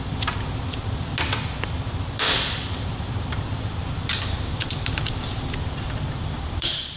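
Sharp metallic clicks and clinks of hand tools and small fasteners being handled as bolts come out of a motorcycle throttle-cable bracket. Two louder clinks, about two and six and a half seconds in, ring briefly. A low steady hum underneath stops about six and a half seconds in.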